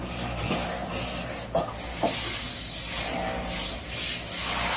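Spray hissing in bursts, with two short sharp knocks about two seconds in, half a second apart.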